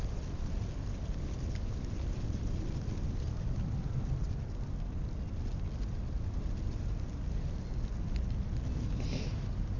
Rue de l'Arnière, Orgerus, France - Wheat field still green, growing about 20 centimeters in April
The wind came from the west-south west.
The fields are still green and fresh.